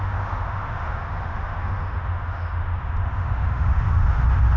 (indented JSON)
{
  "title": "Grahvi, Paasiku, Harju maakond, Estonia - Birch Sap",
  "date": "2020-04-04 20:16:00",
  "description": "Birch sap drips into the bottle and the birds sing.",
  "latitude": "59.36",
  "longitude": "25.32",
  "altitude": "55",
  "timezone": "Europe/Tallinn"
}